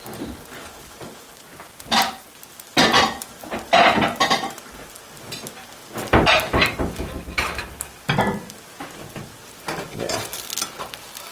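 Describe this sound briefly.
Rolled egg omelette frying in a pan with a soft sizzle, broken by several short clatters of kitchenware being handled.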